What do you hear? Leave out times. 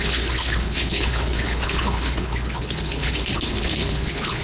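Water spraying steadily from a hose spray nozzle over a wet dog's coat, splashing and dripping into a bathtub.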